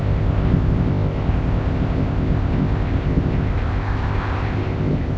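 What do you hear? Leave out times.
Wind buffeting the microphone of a camera on a moving car, over a steady low road rumble.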